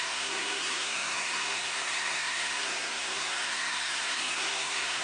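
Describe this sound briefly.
Onboard sound of a World Series by Renault single-seater's racing engine at speed, its pitch climbing and stepping through gear changes.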